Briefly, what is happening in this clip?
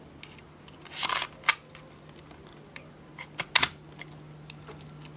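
Irregular sharp plastic clicks, snaps and rattles from handling a small RC car's pistol-grip transmitter: its battery cover off, AAA batteries pressed into the battery compartment, and its switches clicked. A faint steady hum runs underneath.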